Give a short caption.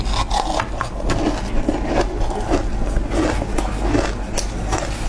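Close-miked chewing of a mouthful of shaved ice: an irregular run of small crunches and crackles.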